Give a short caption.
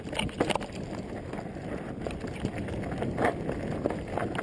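Specialized Stumpjumper mountain bike riding fast down a dirt singletrack: a steady rush of wind on the microphone and tyre rumble over the ground, with the bike rattling and several sharp knocks as it hits bumps.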